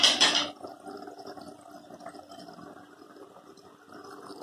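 Thick yogurt gravy with pointed gourds simmering in a pan, a faint low bubbling, after a short sharp burst of noise at the very start.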